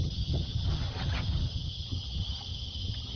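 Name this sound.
wind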